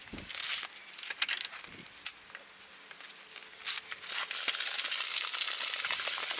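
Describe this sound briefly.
Abrasive cloth strip pulled back and forth around a wooden ash axe handle, shoeshine-style sanding: a loud, hissing rasp in two long spells.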